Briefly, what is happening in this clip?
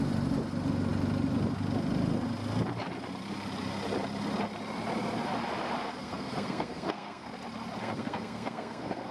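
Small car ferry under way: a steady engine hum with water rushing along the hull and wind on the microphone.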